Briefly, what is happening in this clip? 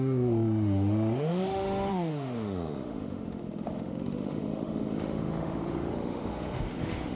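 Two-stroke gas chainsaw cutting through a tree trunk, the engine pitch slowly sinking under load as the bar bites into the wood.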